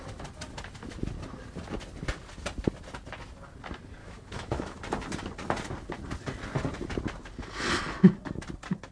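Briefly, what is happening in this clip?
Cats scuffling and clawing at a mattress: a steady run of soft scratches, rustles and taps.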